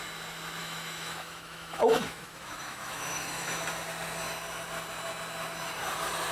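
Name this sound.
electric motor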